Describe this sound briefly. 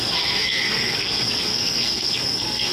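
A steady high-pitched insect drone.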